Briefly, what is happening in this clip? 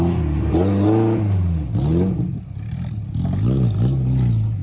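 Daihatsu Feroza's 16-valve four-cylinder engine revving up and falling back again and again under load as the 4x4 climbs and crosses steep dirt mounds.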